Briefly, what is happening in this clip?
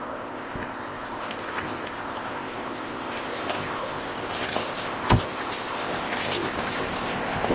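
Canoe running whitewater rapids.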